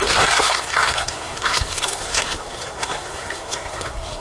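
Footsteps squelching and splashing through wet, waterlogged mud, with irregular wet splats and clicks that are busiest in the first second and then grow fainter.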